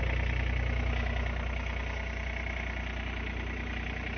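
Komatsu PC30-5 mini excavator's diesel engine idling steadily.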